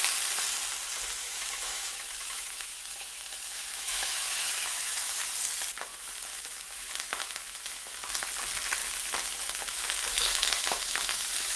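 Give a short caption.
Sea bass fillets sizzling in hot oil and butter in a metal frying pan.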